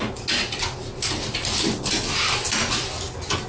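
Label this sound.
plastic bag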